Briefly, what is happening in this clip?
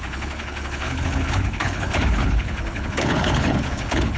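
Automated recycling truck working at the curb.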